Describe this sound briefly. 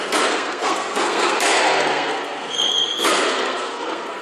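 Squash rally.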